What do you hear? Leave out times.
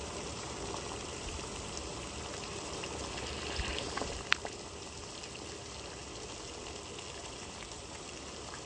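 Water at a rolling boil in a stainless steel saucepan, bubbling steadily.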